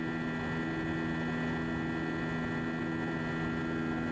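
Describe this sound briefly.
Cabin noise of an Airbus A320-232 climbing out after takeoff, heard from a window seat beside the wing: its IAE V2500 turbofans give a steady drone of several held tones, one of them beating in a slow, even pulse.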